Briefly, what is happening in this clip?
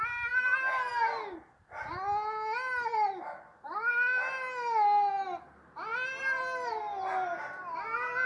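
Domestic cat caterwauling.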